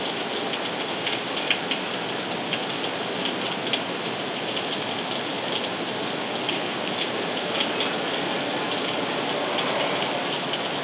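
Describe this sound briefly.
Heavy rain falling steadily: a dense, even hiss dotted with the sharp ticks of single drops striking close by.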